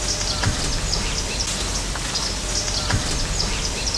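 Outdoor ambience: small birds chirping over a steady low rumble, with two faint knocks.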